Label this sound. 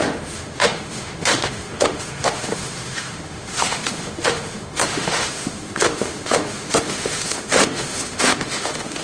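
slime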